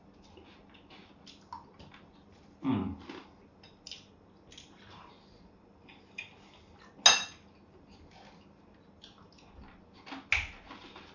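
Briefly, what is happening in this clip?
Eating at the table.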